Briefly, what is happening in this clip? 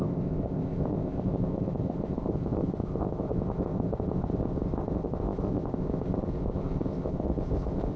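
Suzuki Jimny driving steadily along a gravel forest track: engine and tyre noise, with wind on a roof-mounted microphone.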